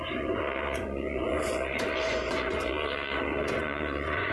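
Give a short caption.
A steady low mechanical drone with an even hiss.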